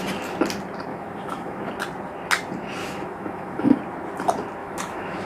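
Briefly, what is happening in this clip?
A man chewing a mouthful of Subway sub with his mouth partly open, making irregular mouth clicks and smacks.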